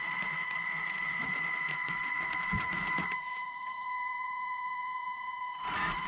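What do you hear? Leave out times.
Mini RC crawler's small electric motor and gearbox whining steadily as it climbs a steep board.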